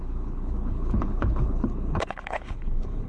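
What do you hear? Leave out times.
Inside the cabin of a 2011 Caravan converted to a 2.0 common-rail TDI diesel: a low steady rumble from the engine and driveline.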